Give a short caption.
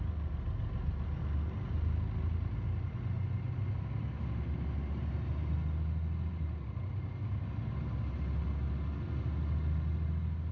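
Mercedes-Benz Citaro city bus heard from inside the cabin.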